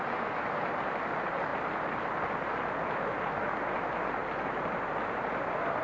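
Sustained applause from a crowd of many hands clapping, steady throughout.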